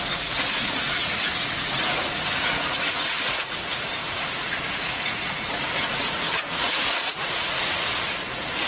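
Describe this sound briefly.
Asphalt millings pouring from a raised dump truck bed into a Superior 48-inch Razertail truck unloader: a steady, dense rush of grit sliding and falling onto the unloader, with engines running beneath it.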